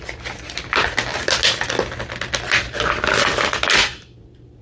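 Wrapping around a wand crinkling and rustling in irregular bursts as the wand is pulled out of its packaging. The loudest rustle comes just before four seconds in, then the sound cuts off abruptly.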